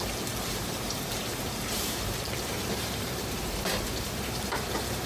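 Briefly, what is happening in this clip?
Chicken liver frying in hot oil in a nonstick frying pan: a steady sizzle.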